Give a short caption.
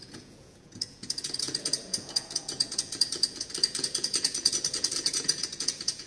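Solution being stirred in a glass beaker during a titration.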